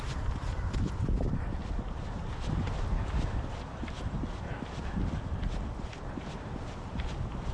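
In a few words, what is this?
footsteps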